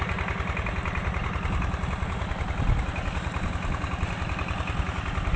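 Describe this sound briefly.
Small stationary diesel engine running steadily with a rapid, even firing beat as it drives a tube-well water pump, while water gushes from the outlet pipe into a concrete tank.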